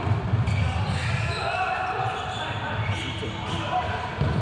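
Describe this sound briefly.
A handball bouncing on an indoor court floor during play, with irregular thuds of ball and feet and players and spectators shouting in a large sports hall.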